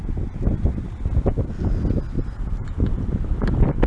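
Wind buffeting the camera's microphone: a loud, gusty low rumble.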